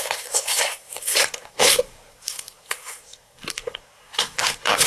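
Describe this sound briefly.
Hands working clear slime with makeup and glitter mixed in, making a dense, irregular run of crackles and squelchy pops.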